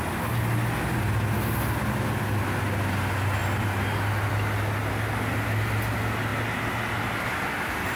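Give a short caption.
City street traffic.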